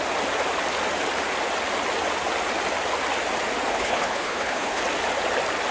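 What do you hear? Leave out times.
Soft, steady rushing of flowing water, like a gentle stream, playing as a calm ambience bed with no changes or distinct events.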